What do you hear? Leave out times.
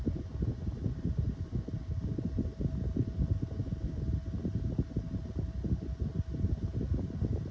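A 2013 Airflo 6-inch plastic desk fan and a Challenge 9-inch chrome high-velocity desk fan running side by side on low speed, making a deep, steady rush of moving air. The Challenge is much the stronger of the two.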